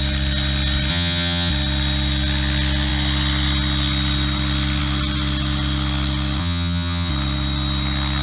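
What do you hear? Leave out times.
Align T-Rex 700E electric RC helicopter in flight: a steady high electric-motor whine over the low hum of its spinning rotors, slowly growing louder.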